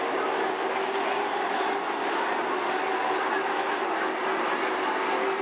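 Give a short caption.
A pack of late model stock cars racing, many V8 engines running at once, their pitch rising and falling as the cars lift into the turns and accelerate out.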